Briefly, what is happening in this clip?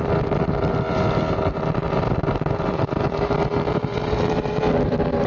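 Yamaha R1M's inline-four running through an SC Project exhaust while riding at fairly steady revs.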